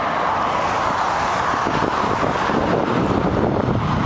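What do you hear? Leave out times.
Steady traffic noise from cars driving over the suspension bridge deck in the lanes beside the walkway, mostly tyre noise with passing vehicles swelling and fading.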